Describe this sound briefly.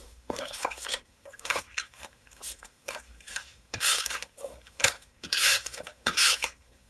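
Several short rasping runs of a Snail adhesive tape runner laying strips of adhesive on cardstock, mixed with paper being rubbed and pressed down by hand.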